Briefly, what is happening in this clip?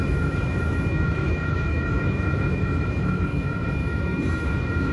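Freight train's autorack cars rolling past a grade crossing at speed: a loud, steady rumble of steel wheels on rail, with a few steady high tones above it.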